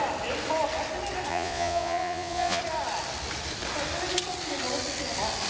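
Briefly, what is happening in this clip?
Indistinct overlapping voices of people in a large indoor hall, with a steady hiss of background noise.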